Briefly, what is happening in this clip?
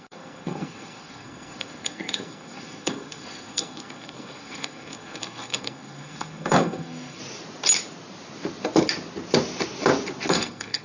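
Steel parts of a lathe bearing hub assembly clinking and clicking as they are handled and unscrewed by hand. Light scattered clicks for most of the time.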